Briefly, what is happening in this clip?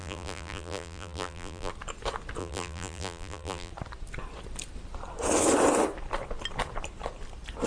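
A person eating cold agar-agar noodles in soy milk soup.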